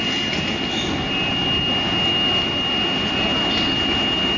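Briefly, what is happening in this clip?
Fire engines running at a fire scene, their engines and pumps making a steady drone with a high, steady whine.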